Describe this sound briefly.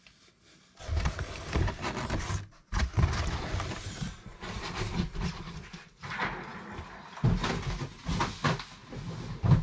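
Cardboard box and plastic packaging being handled.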